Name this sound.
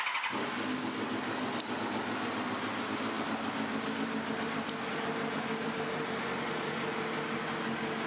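motorcycle engine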